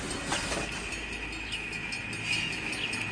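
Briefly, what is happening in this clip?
Freight train of container wagons passing close by, its wheels rumbling and clacking steadily over the rails.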